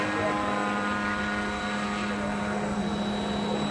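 Unmanned crop-spraying helicopter flying past: a steady drone of rotor and motor with a strong hum, its pitch falling slightly about halfway through as it goes by.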